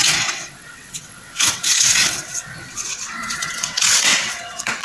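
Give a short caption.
Fresh cabbage leaves being torn apart by hand: a run of short ripping and crunching sounds at irregular intervals.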